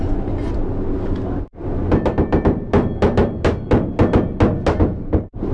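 A steady background din, then, after a sudden break about one and a half seconds in, a cleaver chopping fast on a thick plastic chopping board, about five or six sharp strokes a second.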